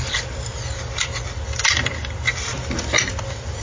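Small plastic clicks from handling a toy tape dispenser with a built-in cutter: three sharp clicks about a second apart and a few fainter ticks.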